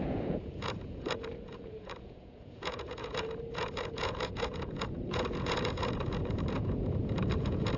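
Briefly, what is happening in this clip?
Xiaomi M365 electric scooter riding along a paved path: a steady low rumble of tyres on the path and wind.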